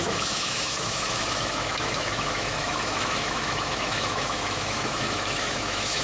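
Beef curry simmering and sizzling in a pot while a wooden spatula stirs it, with a louder hiss about a second in and again near the end, and a few light scrapes. Its cooking water has largely boiled off, so the thickened masala is starting to fry.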